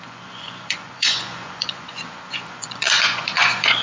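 Sharp clicks and taps of circuit boards being handled and one Arduino shield's header pins pressed onto another. There is a single loud click just over a second in, then a cluster of clicks about three seconds in.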